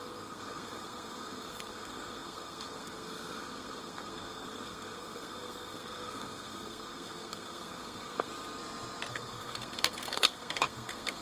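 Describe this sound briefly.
Steady faint hum of workshop room tone.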